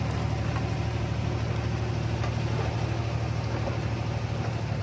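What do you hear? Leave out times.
Heavy diesel engine of earth-moving equipment running steadily, its pitch stepping a few times.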